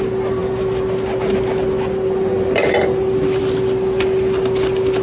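A knife sawing through a sandwich roll, then gloved hands rubbing and pressing the bread on deli paper, with a louder crinkly rustle about two and a half seconds in. A steady hum runs underneath.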